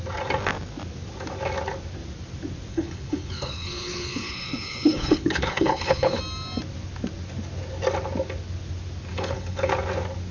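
A drawn-out, high whining animal call lasting about three seconds, roughly a third of the way in, among a few faint soft rustles.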